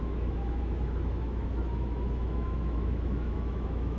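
Electric commuter train heard from inside the carriage as it moves off: a steady low rumble of the running gear, with a faint motor whine slowly rising in pitch as the train picks up speed.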